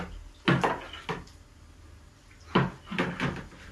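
A ladle knocking against a plastic bowl as pickling brine is stirred: three light knocks in the first second and a half, then a few more about three seconds in.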